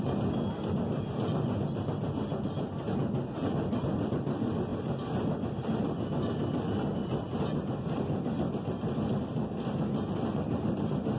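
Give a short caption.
Loud, steady din of a packed crowd, a dense wash of noise with no pauses.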